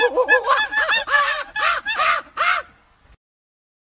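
Monkey chattering: a rapid run of rising-and-falling calls, about five a second, growing harsher before stopping about three seconds in.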